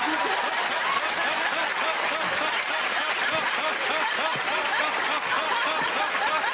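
Studio audience laughing: a steady wash of many voices together, with no let-up.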